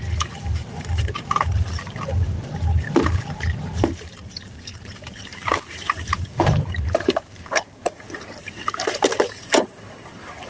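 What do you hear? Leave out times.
Hands crumbling lumps of wet sand into a basin of water and squeezing the muddy mixture, with irregular splashes and sloshing.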